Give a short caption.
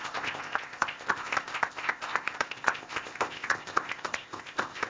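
Applause from a small audience.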